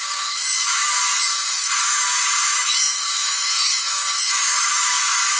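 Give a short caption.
A bench belt grinder runs steadily while a steel blade cut from an old file is pressed against the belt in repeated passes. A high grinding hiss swells and fades with each pass over the steady whine of the machine.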